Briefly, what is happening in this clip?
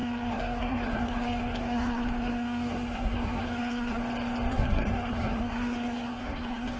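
Metal lathe running with a steady motor hum while a small 3/8-inch boring bar cuts inside the bore of the spinning workpiece.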